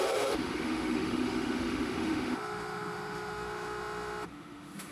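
Electric coffee grinder running and cutting off about half a second in, followed by a softer hiss. Then a compact espresso machine's pump hums steadily for about two seconds and stops.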